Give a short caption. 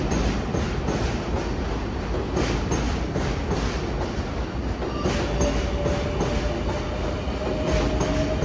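R188 subway train running on the 7 line, its wheels clicking rhythmically over the rail joints.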